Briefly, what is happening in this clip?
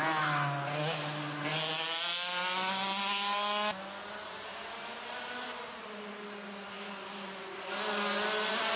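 Racing go-kart engine revving up and down as the kart laps the circuit, its pitch rising on the straights and dropping for the corners.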